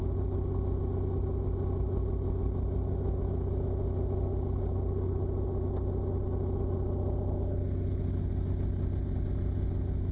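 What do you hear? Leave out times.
Robinson R44 Raven II helicopter running steadily, its engine and rotor making a loud, deep drone.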